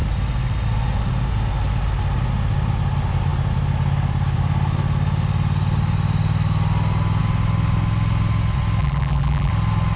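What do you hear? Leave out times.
Triumph motorcycle engine running as it rides along, with wind rushing over a chest-mounted microphone.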